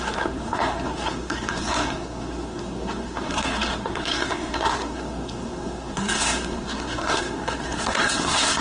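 A spoon clicking and scraping in a plastic takeaway tray and the loose plastic wrap crinkling as frozen durian is scooped and eaten, in scattered short rustles and clicks that come thickest near the end. A faint steady hum runs underneath.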